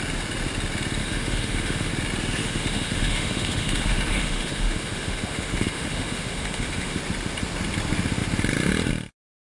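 Mini dirt bike engine running on a dirt trail, with a rising rev near the end. The sound cuts off abruptly just before the end.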